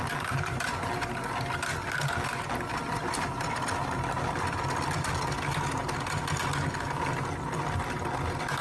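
Electric hand mixer running steadily, its beaters whirring through milk and instant vanilla pudding mix, with a steady motor whine and scattered light ticks.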